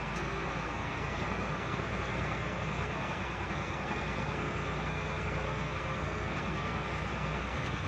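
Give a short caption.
Diesel engine of a Hino AK3HR Ranger bus heard from inside the cabin as it pulls away.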